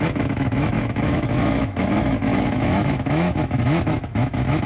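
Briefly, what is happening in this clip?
Turbocharged Mazda RX-7 engine running loud and steady, with a few short throttle revs.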